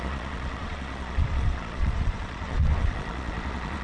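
Polaris Ranger XP 1000 side-by-side's twin-cylinder engine idling with a steady low rumble. A few short, dull low thumps come in the middle.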